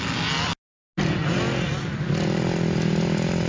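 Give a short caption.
Dirt bike engines racing on a motocross track, revving up and down as the bikes pass, with two brief dropouts where the sound cuts out.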